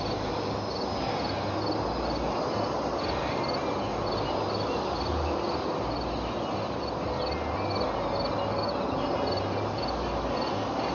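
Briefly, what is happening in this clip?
Outdoor ambience.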